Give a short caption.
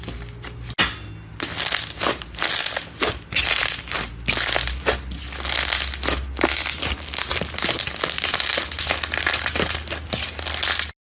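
Thick white slime studded with pink and blue beads being pressed with a fork and pulled apart by hand: sticky crackling and tearing with clusters of sharp crunchy pops, over a steady low hum.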